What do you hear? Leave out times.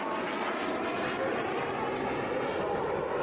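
Aermacchi MB-326 Impala jet trainer's Rolls-Royce Viper turbojet heard from the ground as the aircraft flies overhead: a loud, steady jet noise whose tone bands slowly sweep and drift as the jet moves.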